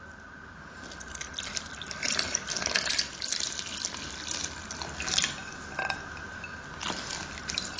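A yellow liquid mix of melted butter, milk and dissolved yeast pours from a glass bowl into a well of flour in a glass mixing bowl, making a steady trickling splash. It starts about a second in, with a few light clicks along the way.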